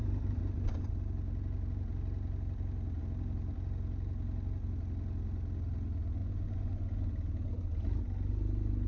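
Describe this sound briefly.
BMW F800ST's parallel-twin engine running, heard close from a recorder on the seat. The deep, steady engine note swells and rises a couple of times.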